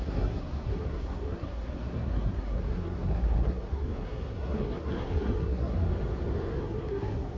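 Steady low rumble inside a moving SEPTA Regional Rail electric train car, its wheels running along the track.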